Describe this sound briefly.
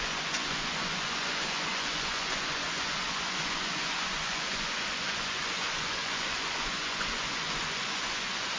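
Waterfall: a steady, even rush of falling water.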